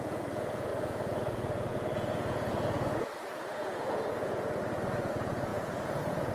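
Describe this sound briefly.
Motorbike running along a city street, heard from the rider's seat: a steady engine and road noise.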